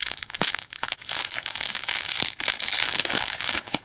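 A foil trading-card packet being torn open and crinkled by hand: a dense run of sharp crackles and crinkles, with a few louder clicks.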